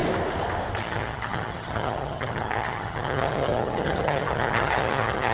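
Table tennis balls being hit in rallies: irregular sharp clicks of the ball off paddles and tabletops, from the near table and a neighbouring table in the hall.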